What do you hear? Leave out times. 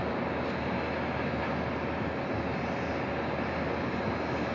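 A steady, even background drone with a faint steady whine running through it.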